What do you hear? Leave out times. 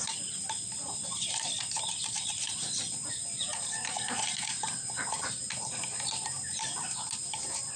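Scattered sharp clicks and taps of hands handling and refitting the sediment bowl and fuel filter on a stopped Kubota diesel engine, with chickens clucking in the background.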